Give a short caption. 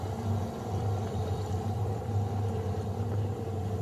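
Diesel engine of a fully loaded truck pulling steadily up a dirt incline under load, a continuous low rumble that grows slightly fainter as the truck moves away.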